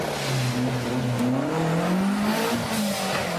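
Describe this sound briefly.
Off-road 4x4's engine revving up and down over and over as the vehicle drives through a rocky river.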